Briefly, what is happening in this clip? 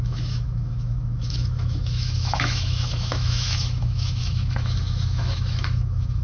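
Scissors snipping around the curves of a decal sheet.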